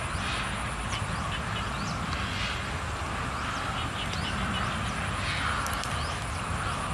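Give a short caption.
A large flock of birds calling, many short calls overlapping without a break, over a steady low rumble.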